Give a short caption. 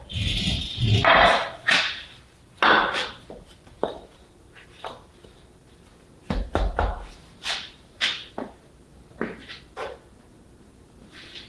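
Heavy steel leaf spring pack from a Mack camelback suspension being shifted and set down on a concrete floor: irregular knocks, thunks and scrapes.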